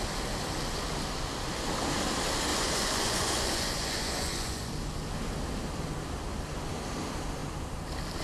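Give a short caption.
Ocean surf breaking on a sandy beach.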